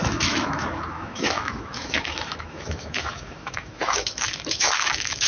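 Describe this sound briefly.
Footsteps crunching through dry fallen leaves.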